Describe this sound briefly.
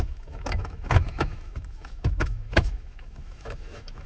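Plastic centre dash trim panel of a Toyota HiLux being pushed back into place by hand.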